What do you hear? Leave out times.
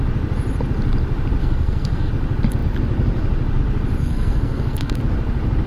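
Motor scooter engine idling steadily, a low even rumble.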